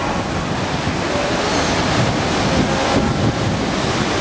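Surf washing over a rocky shore, with steady wind buffeting the microphone.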